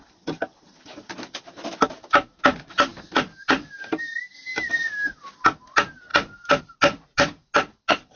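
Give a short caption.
A cutting tool chopping into a wooden pole.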